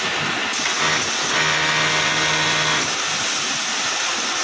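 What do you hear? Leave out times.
Steady, loud hissing background noise.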